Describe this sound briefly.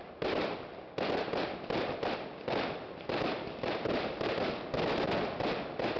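Fireworks display.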